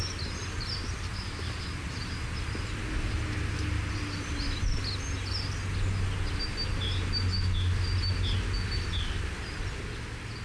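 Small birds chirping, with short high chirps throughout and a run of quick repeated notes in the second half, over a steady low rumble.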